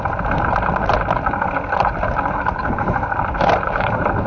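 Mountain bike riding over a dirt forest singletrack: a steady rush of wind and tyre noise, broken by several sharp knocks and rattles over bumps.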